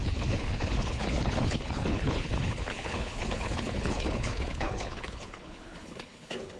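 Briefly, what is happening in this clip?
Mountain bike riding fast down a dirt trail: wind buffeting the microphone over the rumble of tyres on the ground, with frequent rattles and knocks from the bike over bumps.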